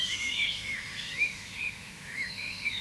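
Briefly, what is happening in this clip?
Springtime dawn chorus: many songbirds singing at once, their chirps and trills overlapping, busier in spells, over a faint steady low hum.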